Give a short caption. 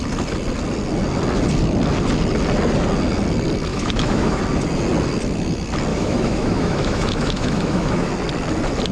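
Mountain bike descending a dirt trail at speed: knobby tyres rolling over dirt with small clicks and rattles from the bike, and wind rushing over the chest-mounted camera's microphone.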